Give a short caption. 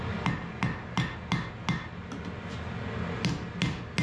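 Blacksmith's hand hammer striking a red-hot wrought-iron axe head on an anvil as the blade is forged to shape.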